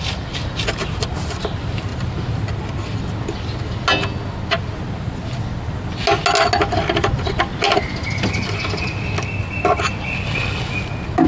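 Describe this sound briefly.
Socket wrench loosening a car's oil pan drain plug: several short bursts of rattling clicks and metal clinks, with single clicks from handling the tool between them.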